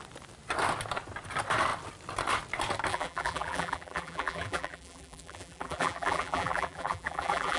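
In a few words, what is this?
plastic bag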